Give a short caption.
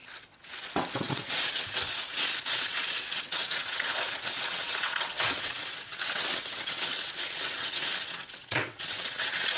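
Thin plastic packaging crinkling loudly and continuously as a small parcel wrapped in a black plastic bag is unwrapped by hand.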